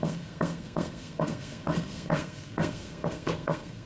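Pencil drawing on paper: about ten short, quick strokes in a steady rhythm, two or three a second, faint.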